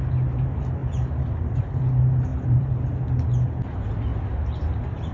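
Small birds give faint, short high chirps scattered through a steady hiss of rain. A low hum runs underneath and stops about three and a half seconds in.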